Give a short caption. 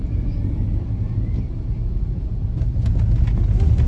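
Car tyres and suspension running over a rutted, icy road, heard from inside the cabin.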